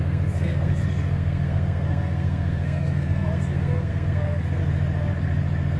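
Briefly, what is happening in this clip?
Semi truck's diesel engine idling steadily close by, a constant low drone.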